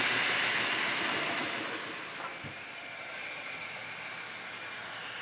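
Model freight train running close by, the wheels and motor making a steady rushing noise that fades about one and a half seconds in. A fainter running sound from another model locomotive follows and slowly grows as it approaches.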